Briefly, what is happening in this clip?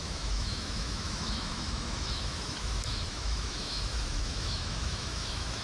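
Steady outdoor creekside ambience: an even, high insect drone over a low rumble, with a few faint sharp clicks.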